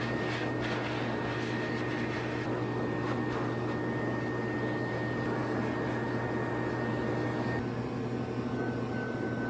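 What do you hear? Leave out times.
High-velocity pet dryer blowing air through its hose and nozzle into a dog's thick double coat: a steady rushing blow with a motor hum and a thin whine.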